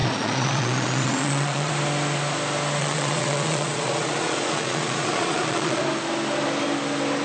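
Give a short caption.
Ford 9700 pulling tractor's turbocharged six-cylinder diesel running hard under full load on the sled, with a high turbo whistle that climbs steadily in pitch through the pull.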